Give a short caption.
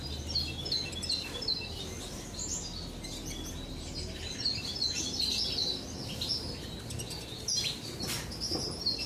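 Small finches chirping: rapid, high, thin chirps and peeps repeated over and over with short pauses.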